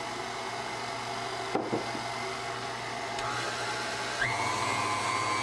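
KitchenAid stand mixer starts up and runs, its wire whisk beating sifted powdered sugar into stiff egg-white meringue until the sugar lumps break up, with a steady motor whine. There are a couple of knocks about one and a half seconds in. About four seconds in, the whine jumps higher in pitch and gets louder.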